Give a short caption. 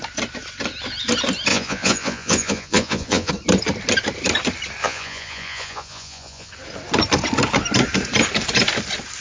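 Manual knapsack sprayer being pumped while spraying a calf.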